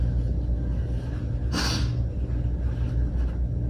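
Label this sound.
breathing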